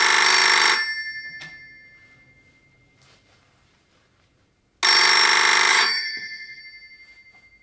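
Black rotary-dial telephone's bell ringing twice, each ring about a second long and about five seconds apart, the bell tones fading away after each ring: an incoming call that has not yet been answered.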